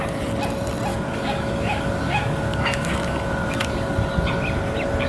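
Great crested grebe chicks giving short, thin begging peeps, repeated about twice a second, over a steady faint hum.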